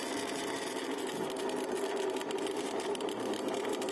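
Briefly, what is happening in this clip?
Pulley wheels of a hand-pulled trail cable car running along its steel cable.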